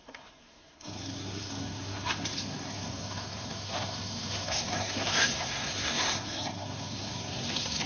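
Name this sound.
air compressor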